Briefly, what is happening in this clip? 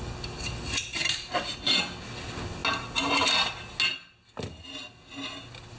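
Small metal tools and a chainsaw guide bar clicking and scraping on a steel bench.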